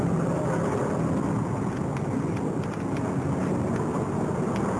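Steady low background rumble with a few faint light clicks about two seconds in.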